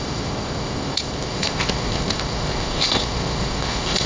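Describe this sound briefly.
Fabric rustling and light metal clicks as a small folding stick table is drawn from its pouch and its legs are opened out.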